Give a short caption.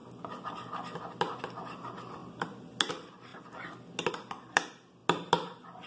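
Metal spoon stirring a thick chipotle-mayonnaise dressing in a glass dish, scraping along the glass with frequent sharp clinks against its sides.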